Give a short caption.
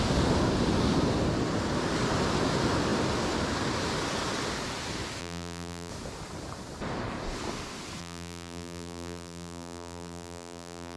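Ocean surf washing up the beach.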